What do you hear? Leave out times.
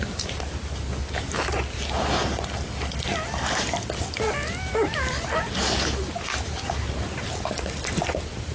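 Newborn Weimaraner puppies squeaking and whining in short, wavering, high-pitched cries, in three bouts.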